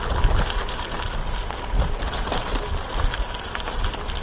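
Gravel bike riding over a rough, narrow dirt track: tyres crackling over the ground with small rattles and ticks from the bike, and wind buffeting the handlebar camera's microphone in an uneven low rumble.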